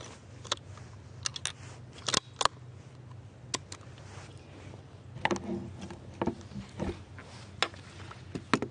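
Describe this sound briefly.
Irregular sharp clicks and ticks, a dozen or more spread unevenly.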